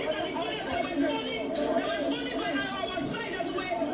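Speech: a person talking over the chatter of other voices.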